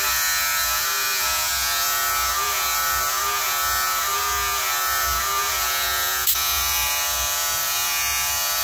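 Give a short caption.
Electric hair clippers running steadily, a motor hum whose pitch wavers again and again as the blades pass through hair on the side of the head.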